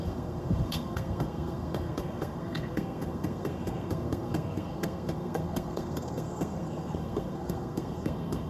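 Light, irregular clicks and taps, several a second, of fingers working at freshly set split-face travertine stone pieces on the wall, over a steady low background hum.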